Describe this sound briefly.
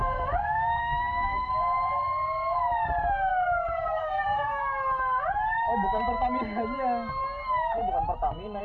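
Several emergency-vehicle sirens wailing at once, their rising and falling tones overlapping out of step, over the low rumble of a motorcycle engine and road noise.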